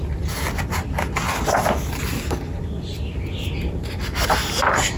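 Paper pages of a leatherbound hardcover book being turned by hand: a few soft rustles of paper, the loudest near the end.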